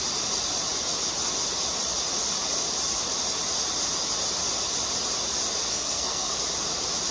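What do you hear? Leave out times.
Steady rush of running stream water.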